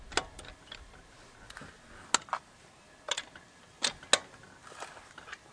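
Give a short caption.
A wheel brace clicking and knocking against the lug nuts as it is fitted and turned to loosen them through a plastic wheel cover.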